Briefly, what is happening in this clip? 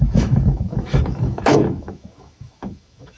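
Hollow knocks and thunks of a canoe hull as a person climbs in.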